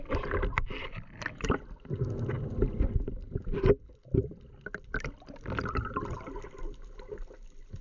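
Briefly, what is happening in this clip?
Water splashing as a diver duck-dives.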